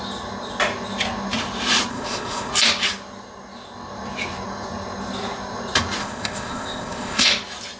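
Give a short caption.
Kitchen knife cutting peeled raw potatoes on a wooden chopping board.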